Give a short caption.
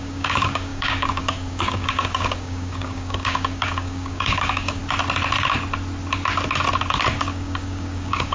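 Typing on a computer keyboard: irregular bursts of rapid keystrokes with short pauses between them, over a steady low hum.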